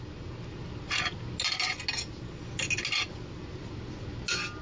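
A cooking utensil knocking and scraping in an empty cast iron skillet as olive oil is spread around the pan: a sharp click at the start, then a handful of short clinks and scrapes.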